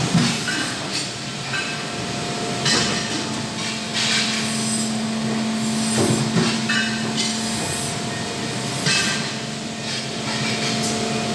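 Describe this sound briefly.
Industrial machinery running.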